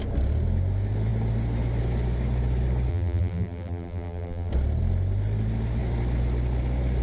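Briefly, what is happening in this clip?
Cessna 172's piston engine and propeller running steadily, heard loud from inside the cabin.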